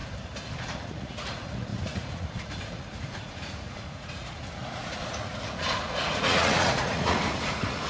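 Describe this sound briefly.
Loaded freight train of hopper wagons rolling past: a steady rumble of wheels with regular clickety-clack as they cross the rail joints.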